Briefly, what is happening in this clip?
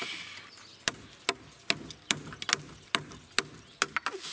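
Mallet blows on the copper-capped handle of a woodcarving gouge as it cuts into a wooden post.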